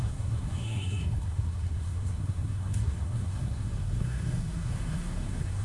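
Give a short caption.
Large motorcycle engine running steadily at low revs while riding at walking pace, heard close from the bike itself.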